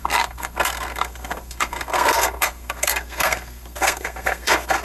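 Stiff plastic packaging being pulled off and handled: irregular crackles, rustles and sharp clicks, the sharpest a little past the middle.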